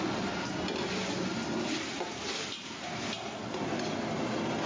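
Food sizzling in a hot pan while a utensil stirs it, with frequent clicks and scrapes of the utensil against the pan.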